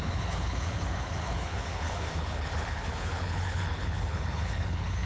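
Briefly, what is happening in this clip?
Freight train of covered hoppers and gondolas rolling past close by: a steady low rumble with wheels squealing in high tones that slowly waver up and down.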